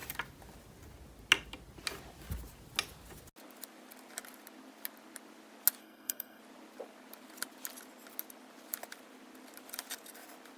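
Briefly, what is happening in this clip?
Hand-stitching a leather grip onto a steel needle-nose pliers handle: scattered light clicks and taps of needle, thread and metal.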